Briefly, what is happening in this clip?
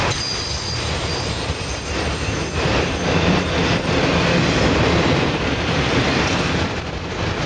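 Loaded autorack freight cars rolling past close by: a steady rumble and clatter of steel wheels on the rails, with a thin wheel squeal at times.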